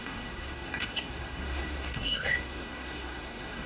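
Retro Chip Tester Pro's buzzer giving a quick run of short beeps at several pitches about halfway through, after a click about a second in: the tester signalling that the 74LS193 chip has passed as genuine.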